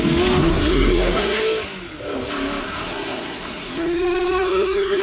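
Car engine accelerating hard through the gears: the pitch rises for about two seconds, drops at a gear change, then climbs again.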